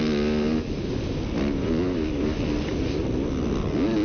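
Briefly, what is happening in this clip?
2015 Yamaha YZ250F's single-cylinder four-stroke engine through a full FMF titanium exhaust, revving up and falling back over and over as the rider accelerates, shifts and rolls off around a motocross track. A few sharp clicks cut through along the way.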